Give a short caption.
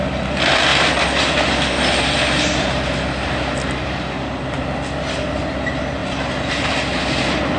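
Link-Belt demolition excavator's diesel engine running steadily as its long-reach arm works at the building.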